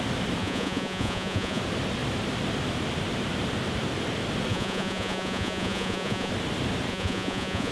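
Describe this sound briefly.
Multi-tiered waterfall pouring over rock ledges: a steady, even rush of falling water.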